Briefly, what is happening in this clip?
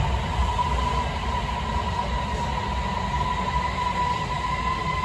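A Beijing Subway Line 8 train running past the platform behind the screen doors.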